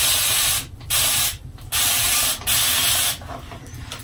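Spray bottle misting warm water onto hair in four short hissing sprays, each about half a second to a second long with brief gaps between them. Near the end comes a single sharp thump, the loudest sound.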